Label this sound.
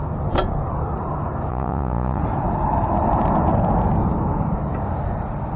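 tow truck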